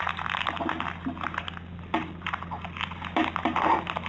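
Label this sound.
plastic packaging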